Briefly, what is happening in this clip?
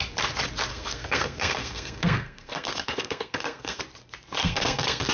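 A deck of tarot cards shuffled overhand in the hands.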